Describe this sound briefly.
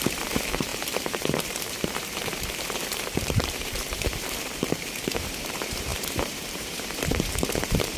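Steady rain falling on a surface: an even hiss dotted with many sharp individual drop taps.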